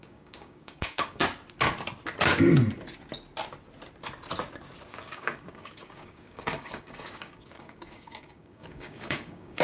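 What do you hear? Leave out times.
Clear plastic clamshell pack of a RAM kit being pried open and handled.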